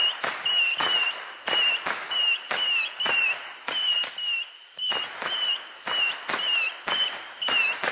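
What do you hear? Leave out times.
A Raccoon Fireworks 'A Million Missiles' 300-shot Saturn missile battery firing a rapid, continuous string of missiles.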